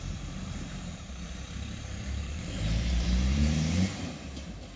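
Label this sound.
car engine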